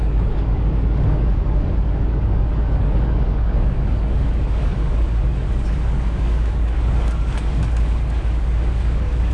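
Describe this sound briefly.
Steady road noise of a car driving on a wet highway, heard inside the cabin: a deep rumble of tyres and engine with a hiss over it.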